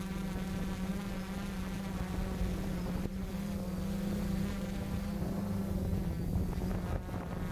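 Quadcopter drone's motors and propellers buzzing steadily, heard close up from the drone itself, with a strong hum whose pitch wavers slightly as it flies.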